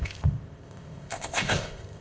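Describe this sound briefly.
Cordless driver running screws through masonite sheets into the stage sub-floor.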